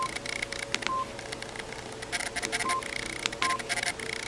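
Samsung T404G cell phone's keypad tone: four short beeps at a single pitch, irregularly spaced, one for each key press while scrolling through the menu, with faint clicks of the keys and the phone being handled.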